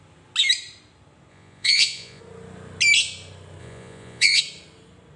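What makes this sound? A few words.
lovebird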